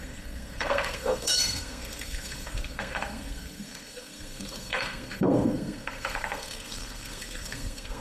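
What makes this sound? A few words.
faucet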